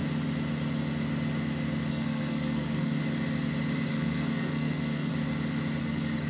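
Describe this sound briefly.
Heavy engine of a tree-trimming crew's bucket truck and brush chipper running at one steady speed: a constant, unchanging drone.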